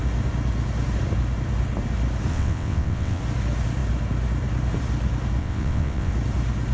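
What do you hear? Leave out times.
Ferry's diesel engine running steadily under way, a low drone with a few faint steady tones above it. Wind buffets the microphone and water washes past the hull.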